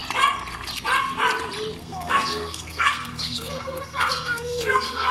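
A dog barking over and over, about eight barks in a row.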